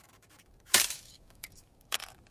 Sound effects > Natural elements and explosions
Recorded that sound by myself with Recorder - H1 Essential